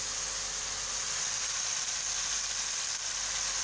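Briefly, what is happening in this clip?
Tomatoes sautéing in hot oil in a wok.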